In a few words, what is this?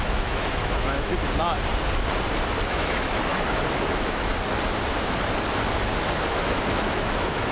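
drone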